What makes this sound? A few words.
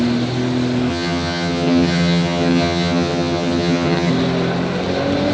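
jet ski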